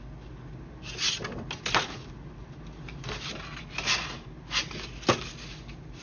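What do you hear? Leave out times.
Paper, card and packaging rustling and crinkling as art supplies are unpacked and handled, with scattered clicks and knocks of items being picked up and set down.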